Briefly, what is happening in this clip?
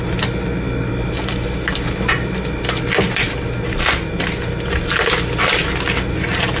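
Plastic wrap and a plastic bag crinkling and rustling as frozen Korean fish cakes are handled and sorted into portions, in scattered short bursts.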